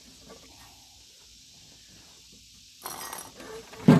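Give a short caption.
Loose metal mower parts clinking together in a brief rattle.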